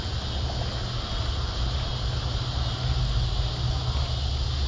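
Steady chorus of crickets and other insects over a low, uneven rumble on the microphone.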